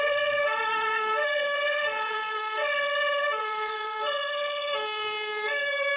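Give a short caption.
A compressed-air two-tone emergency horn (Pressluft-Martinshorn) on an ambulance service vehicle sounds its even alternating high-low tones.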